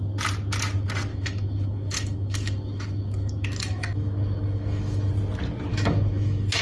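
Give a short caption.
A utensil clinking and scraping against glass dishes as marinated chicken is spooned from a glass bowl into a glass baking dish, in a quick string of sharp clinks.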